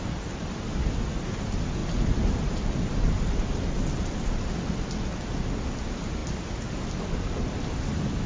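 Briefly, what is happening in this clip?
Steady rain-like noise.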